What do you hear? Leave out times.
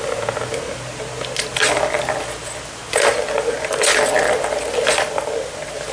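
A cat batting the balls in plastic ball-track toys.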